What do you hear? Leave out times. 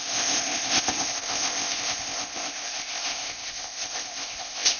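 A few sharp clicks.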